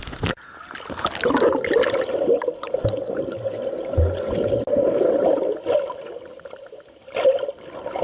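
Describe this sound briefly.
Muffled sloshing and gurgling of sea water heard by a camera held under the surface, swelling and falling away several times.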